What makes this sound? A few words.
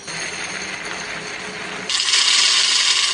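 kitchen sink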